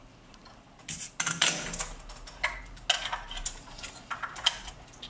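Irregular clicks, taps and rustling from hands handling and routing a wire inside a copper amplifier chassis, starting about a second in.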